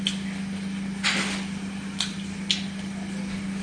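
Room tone: a steady low hum with a few light clicks and a short hiss about a second in.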